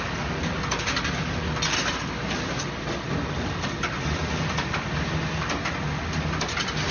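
CNC rebar bending machine running: a steady motor hum with irregular sharp metallic clacks and clatter as the bending head forms steel bar into stirrups.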